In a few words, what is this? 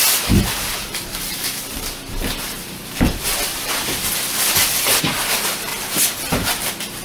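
plastic wrap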